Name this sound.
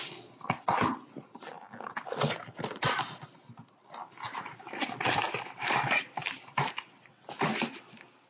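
packaging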